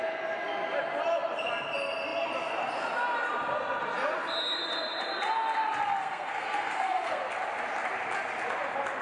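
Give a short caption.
A basketball game in a sports hall: the ball bouncing on the court and sneakers squeaking, under the shouts and chatter of players and spectators echoing in the hall.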